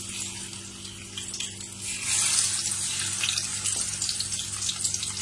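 Marinated sardines frying in hot oil in a pan: a steady sizzle with crackling and spitting. It grows louder about two seconds in as another sardine is laid into the oil.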